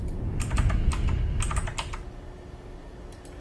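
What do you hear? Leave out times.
Computer keyboard and mouse clicking in a few short clusters.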